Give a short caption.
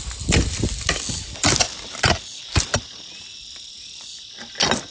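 Steady high-pitched drone of insects such as crickets, with scattered sharp clicks and low thumps and rustles.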